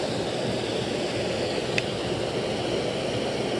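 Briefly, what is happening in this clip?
Small creek cascade rushing steadily over a logjam into a pool.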